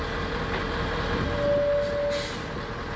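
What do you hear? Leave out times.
Scania 580 V8 heavy-haul tractor engine running steadily under load as the truck pulls slowly forward.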